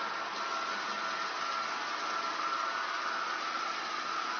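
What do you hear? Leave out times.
Model Pennsylvania Railroad GG1 and P5b electric locomotives running with a freight train, their sound decoder playing a steady electric-locomotive hum of several held tones.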